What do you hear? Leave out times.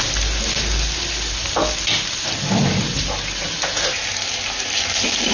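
Chopped onion frying in hot oil with cumin seeds and garlic in an aluminium kadai.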